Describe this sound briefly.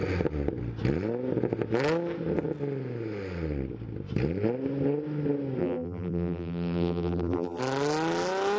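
Nissan 350Z's VQ35 V6 through Megan Racing test pipes (catalytic converters removed) and a Tomei exhaust.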